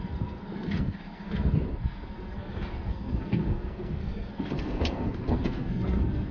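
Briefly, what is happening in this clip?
Outboard motor running steadily with a low hum, under wind rumble on the microphone.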